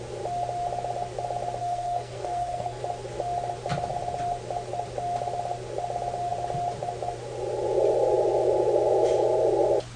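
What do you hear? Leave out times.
Icom IC-7300 receiver audio through a narrow CW filter.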